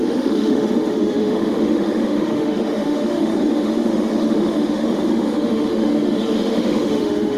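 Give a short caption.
Razor Crazy Cart electric drift kart running, a steady motor hum with wheel noise under it.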